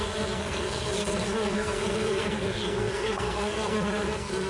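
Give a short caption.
Male horned mason bees (Osmia cornuta) buzzing in flight, a steady low hum, as they hover about the nest wall waiting for females to emerge.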